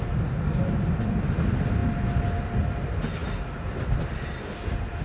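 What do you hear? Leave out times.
A train moving on the tracks: a steady low rumble.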